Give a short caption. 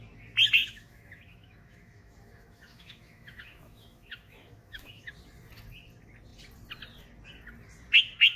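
Red-vented bulbuls calling while they feed, short sharp chirping notes in quick clusters of several, with gaps between the bursts.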